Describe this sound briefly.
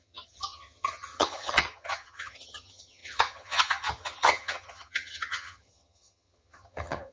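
Cosmetic products and their packaging being handled: irregular clicks, taps and rustling of cardboard and plastic.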